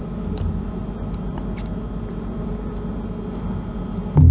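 Small handling noises and a few light clicks as glucose syrup is pressed by hand into a stainless steel mixing bowl on a kitchen scale, then a sudden loud low thud near the end.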